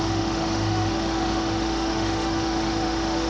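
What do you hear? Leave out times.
Steady mechanical hum with several fixed tones, like an air-conditioning unit or fan running.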